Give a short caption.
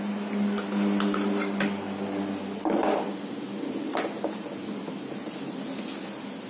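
A small plastic UV curing lamp being handled and set down over a phone on a table: a few light taps and knocks.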